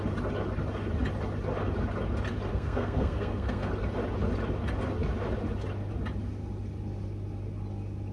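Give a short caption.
Miele W1 front-loading washing machine drum tumbling a wet load of laundry, with sloshing water over a steady low hum.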